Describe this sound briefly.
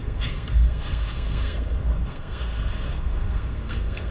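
Irregular small clicks, knocks and rubbing scrapes of tools and parts being handled on a mountain bike frame during cable-housing work.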